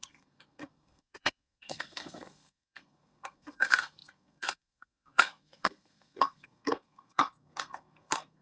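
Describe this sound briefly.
Someone chewing lumps of dry blue Uzbek clay close to a phone microphone.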